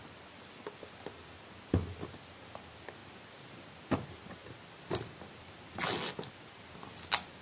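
Clear plastic shrink-wrap on a boxed smartphone being peeled and torn off by hand: a few isolated sharp crackles, a longer rustle about five and a half seconds in, and crinkling that grows busier near the end.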